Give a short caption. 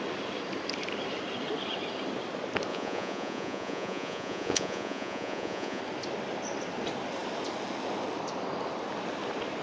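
Steady rush of flowing river water.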